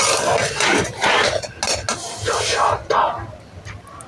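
Flat metal spatula faintly scraping and stirring against a steel pot as fish curry is served, with one sharp metal clink about two seconds in.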